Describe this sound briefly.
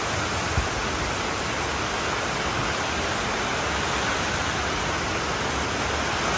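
Strong wind rushing through coconut palms and bamboo, with wind rumbling on the microphone.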